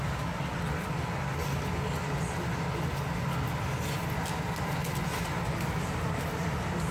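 A steady low rumble runs throughout. Over it come a few faint, scattered clicks and smacks from dogs licking and chewing cake out of cardboard boxes.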